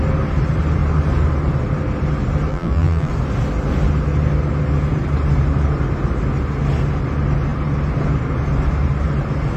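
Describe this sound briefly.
Car engine and road noise heard from inside the cabin while driving at a steady speed, a low rumble that swells and eases slightly.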